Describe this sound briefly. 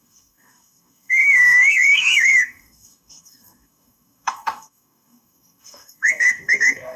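Alexandrine parakeet whistling in short, wavering, warbling calls.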